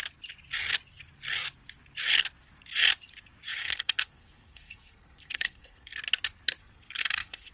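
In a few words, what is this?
knife scraping chalk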